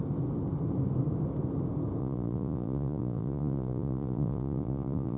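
Renault Zoe electric car cruising at about 80 km/h, heard from inside the cabin: a steady low rumble of tyre and road noise.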